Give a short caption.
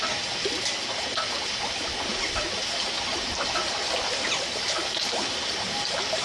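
Small waves lapping and trickling against a boat hull, a steady splashy wash with a few sharp ticks.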